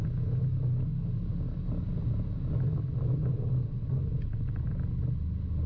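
Side-by-side UTV engine running steadily while driving a dirt trail, its note dropping a little near the end.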